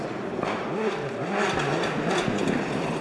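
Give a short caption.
Ford Focus WRC rally car engines, turbocharged four-cylinders, revving hard at full throttle and dropping back with each gear change and lift. The pitch climbs and falls many times over several passes.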